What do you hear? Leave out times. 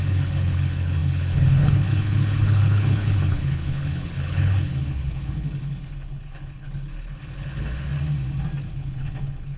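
Land Rover Defender 90's engine running under changing throttle while driving in snow, its pitch rising and falling.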